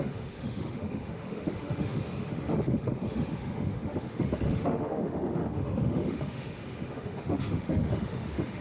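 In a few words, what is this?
train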